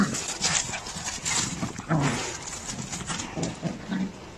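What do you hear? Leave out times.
Small dogs making a series of short, low vocal sounds, mixed with light clicks and taps.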